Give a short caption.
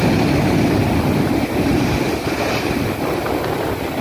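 Large ocean waves breaking on a rocky shore, a continuous rush of surf that swells as sets break, mixed with wind buffeting the microphone.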